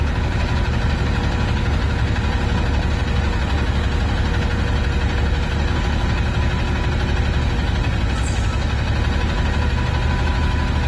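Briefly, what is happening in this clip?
Peterbilt front-loader garbage truck's engine idling steadily, with a low, even throb.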